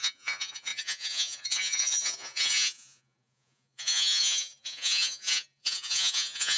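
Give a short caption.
Rubble breaking up: dense, bright crackling and clattering of small hard fragments, coming in clusters of rapid impacts with short pauses between them.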